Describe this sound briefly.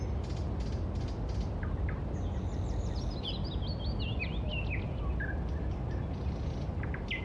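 Several songbirds singing.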